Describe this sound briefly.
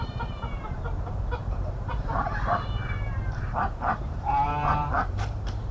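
Farmyard poultry calling: two drawn-out rising-and-falling calls and a few shorter honking calls from a pen of ducks, geese and chickens. A steady low hum sits underneath.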